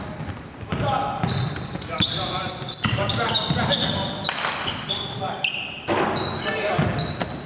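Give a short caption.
Basketball game on a hardwood gym floor: the ball bouncing, many short high sneaker squeaks, and players' voices calling out.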